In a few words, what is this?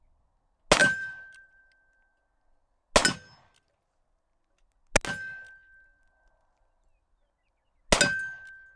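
revolver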